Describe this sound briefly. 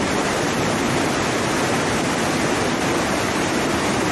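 Steady, even rushing of water, a constant hiss with no rise and fall of separate waves.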